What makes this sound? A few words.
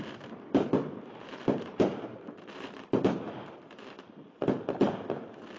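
fireworks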